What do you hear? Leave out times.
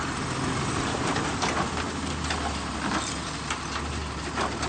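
Garbage truck engine running, with a few sharp knocks and clanks.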